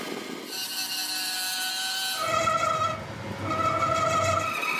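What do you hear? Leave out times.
Workshop power tools running in a string of short stretches.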